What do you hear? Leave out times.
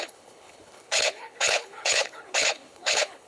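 Airsoft SVD sniper rifle replica firing.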